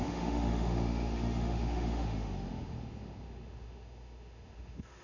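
Large three-phase condenser fan motor on a rooftop unit kicking on with a contactor clack, humming loudly at first and then easing off as it runs. A click about five seconds in is followed by the hum dropping away as it cuts out again. This is rapid short cycling, which the technician traces to failing low-ambient head-pressure switches.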